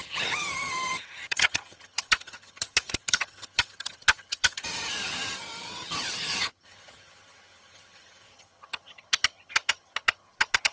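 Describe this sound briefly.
Irregular sharp knocks and clicks, with high chirping calls that fall in pitch between them. The sound cuts off abruptly several times.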